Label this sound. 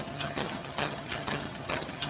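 wire mesh machine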